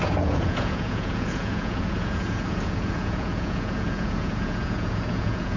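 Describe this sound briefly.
Mercedes Atego 1524 hooklift truck's diesel engine running steadily while its hook arm tilts a steel skip container off the bed.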